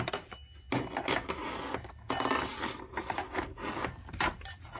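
Plastic door sill trim being pried up with a flathead screwdriver and the rubber door seal pulled back. Irregular sharp plastic clicks and snaps as the trim clips give, with scraping and rubbing between.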